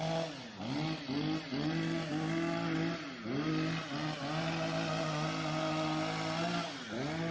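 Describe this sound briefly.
Craftsman 20V cordless pole saw running and cutting branches.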